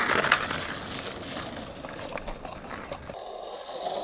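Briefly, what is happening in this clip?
Skateboard wheels rolling over asphalt, broken by several sharp clacks of the board popping and landing.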